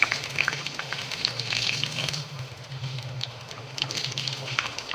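Pinwheel samosas deep-frying in hot oil in a kadai: a dense sizzle full of small crackles, over a steady low hum.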